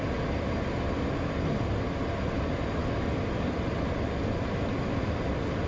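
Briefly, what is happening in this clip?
Steady cockpit noise inside a HondaJet on approach: an even rush of air with the hum of its twin GE Honda HF120 turbofans, unchanging throughout.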